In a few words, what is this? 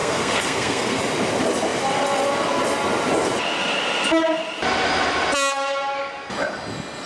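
freight train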